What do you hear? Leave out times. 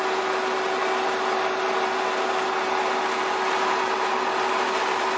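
A fishing boat's machinery running with a steady drone and a constant hum while the purse seine net is hauled aboard.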